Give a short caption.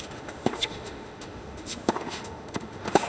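A long tennis rally on a hard court.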